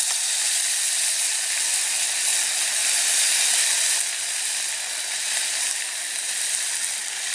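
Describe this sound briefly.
Ají amarillo and ají mirasol frying in hot oil in a pan, a steady loud sizzle that gradually eases over the later part.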